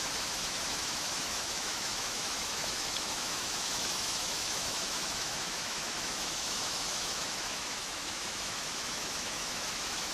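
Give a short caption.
Water pouring over a concrete weir into a churning whitewater pool, a steady, hissing rush.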